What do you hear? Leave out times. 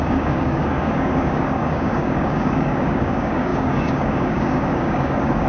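Steady cabin noise of a passenger airliner in flight, heard from inside the cabin: an even, unchanging rumble and rush of the engines and the air streaming past the fuselage.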